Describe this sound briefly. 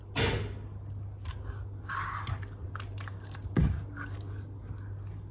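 A ladle knocking and clinking against the rim of a cooking pan and a serving bowl as soup is ladled out.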